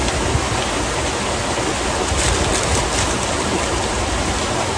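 Steady splashing of a backyard pool's rock waterfall, with faint chewing over it around the middle.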